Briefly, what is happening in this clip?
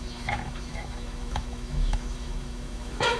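Scattered clicks and taps of objects being handled on a tabletop, with a few louder knocks, over a faint steady hum.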